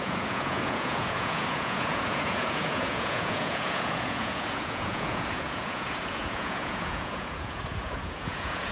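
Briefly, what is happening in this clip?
Small sea waves washing over a flat rock shelf and draining back in a continuous wash of surf, swelling louder several times as bigger waves break and spread foam across the rock.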